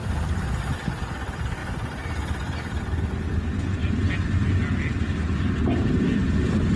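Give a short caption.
Narrow-gauge diesel train running along the track: a steady low engine rumble.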